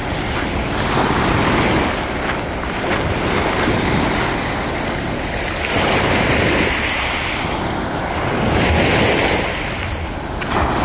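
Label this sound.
sea waves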